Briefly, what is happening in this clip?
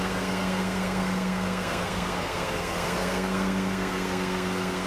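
Loaded dump truck's diesel engine running steadily under load.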